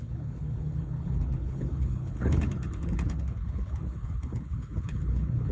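Pickup truck driving slowly, its engine and road rumble heard from the open bed. About two seconds in comes a short burst of clicking clatter.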